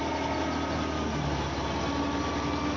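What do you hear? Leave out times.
Miniature model thresher machine running steadily, its small motor and belt-driven drum giving a constant mechanical hum with a few held tones.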